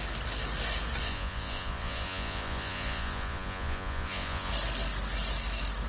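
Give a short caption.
Fishing boat's engine running steadily under way, a deep rumble.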